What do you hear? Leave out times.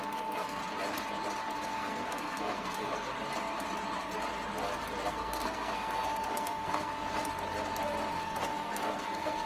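Belt-driven industrial screw oil press running steadily under load, its geared drive and pressing screw giving a constant mechanical clatter with a steady tone.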